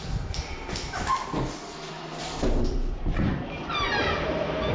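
A door handle pressed and a door opened, then handling noise and footsteps with a loud thump about two and a half seconds in and a quick run of squeaks near four seconds. After that, the steady background noise of a sports hall.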